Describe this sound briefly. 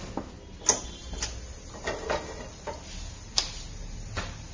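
Kitchen utensils and containers handled at the stove: about ten scattered light knocks and clicks over a steady low hum.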